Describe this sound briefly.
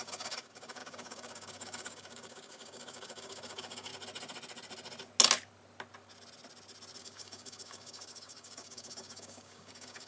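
Blue coloured pencil shading on paper, a faint continuous scratchy rubbing of rapid back-and-forth strokes.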